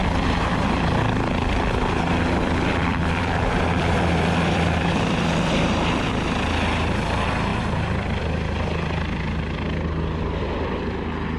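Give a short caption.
Sheriff's helicopter lifting off and flying away.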